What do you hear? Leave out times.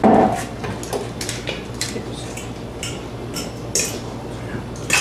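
Fork clicking and scraping against a bowl as guacamole is mixed.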